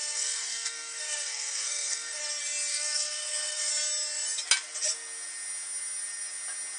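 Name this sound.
table saw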